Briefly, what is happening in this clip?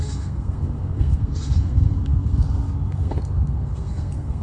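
Pygmy goats bleating a few times over a steady low rumble.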